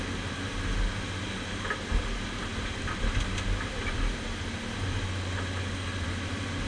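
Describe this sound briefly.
Cat 345C UHD excavator's diesel engine and hydraulics running steadily, heard from inside the cab. A few knocks come as the shear handles scrap steel.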